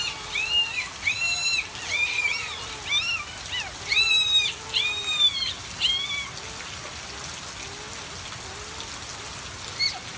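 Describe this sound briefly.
Steady hiss of rain falling, with short, high, rising-and-falling whining cries of newborn puppies: single cries a couple of times early on.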